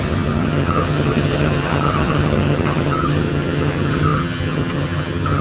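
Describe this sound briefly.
A motor vehicle's engine running nearby, its rumble slowly growing louder.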